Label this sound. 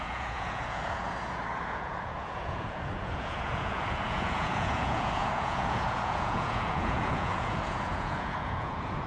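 jet airliner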